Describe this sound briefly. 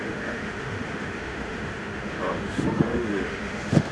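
A car running along a street, heard from inside the cabin: a steady engine and road noise.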